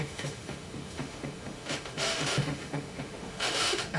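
Two men laughing under their breath: quiet, breathy laugh pulses a few times a second, with stronger gusts of breath about two seconds in and near the end.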